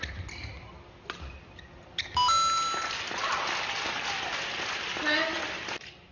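Badminton racket strikes on a shuttlecock about a second apart, then a loud, brief high tone as the rally ends. A crowd cheers and claps for about three seconds, with a shout near the end.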